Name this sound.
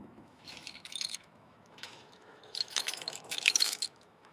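jangling objects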